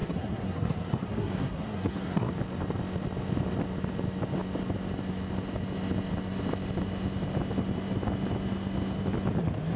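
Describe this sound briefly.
Suzuki V-Strom V-twin motorcycle riding at a steady speed, its engine note holding steady under a heavy wash of wind noise on the microphone.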